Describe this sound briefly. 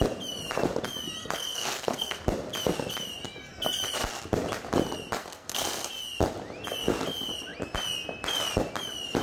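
Fireworks going off: a rapid string of sharp bangs and crackles from fountains and aerial shells.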